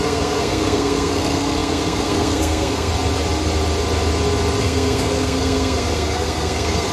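Potain MC 310 tower crane's drive machinery running, heard from inside the operator's cab: a steady hum of several tones over a low rumble, with the tones shifting slightly in pitch a few times as the crane moves.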